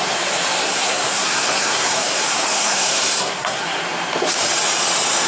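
Steady, even rushing noise, like a blower or fan running, with a few light clicks about three and a half and four and a half seconds in.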